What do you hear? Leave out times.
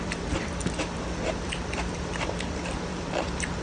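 A person eating shrimp and rice noodles with their fingers.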